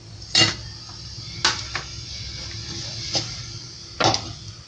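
A steel spoon clinking against a kadhai and plate as cooked dry prawns are scraped out and served: four sharp clinks, the first and last loudest.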